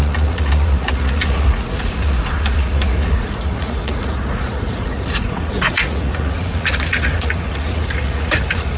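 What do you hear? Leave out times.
Scattered small clicks and plastic rattles as a screwdriver and hands work the turn signal switch loose from a Mercedes-Benz W210 steering column, with a steady low rumble underneath.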